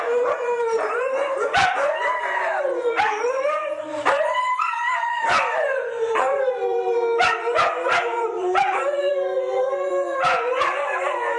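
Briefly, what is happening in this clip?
Huskies howling together: long, wavering howls from several dogs at once, overlapping at different pitches.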